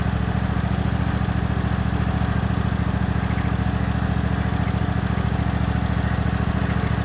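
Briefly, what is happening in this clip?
Small tractor engine running steadily while the tractor is driven.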